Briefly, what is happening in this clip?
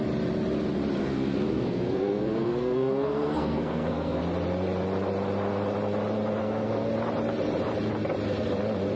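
BMW S1000RR inline-four engine pulling away from a stop.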